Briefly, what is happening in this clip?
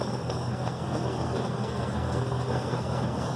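C.P. Huntington miniature train running along its track, a steady low engine drone under continuous rumbling wheel and rolling noise, heard from an open passenger car.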